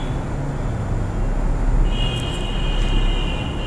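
Steady low background rumble and hum, with a faint high steady tone lasting about a second and a half past the middle.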